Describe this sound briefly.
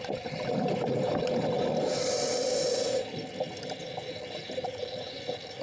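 Scuba diver's regulator breathing underwater: a short hiss with each inhalation.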